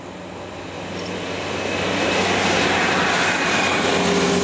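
Class 153 and MTU-engined Class 170 diesel multiple units climbing a 1 in 37 bank on full power. The engine noise swells over the first two seconds as the units pass close by, then holds steady, with a thin high whine over the low engine note.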